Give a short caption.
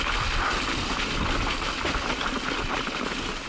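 Specialized Kenevo SL electric mountain bike rattling down a rough, rocky gravel trail: tyres crunching over loose rock, with a constant run of small knocks from the bike and a low rumble.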